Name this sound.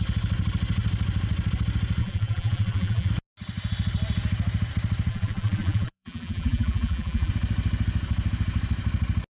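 motorcycle engine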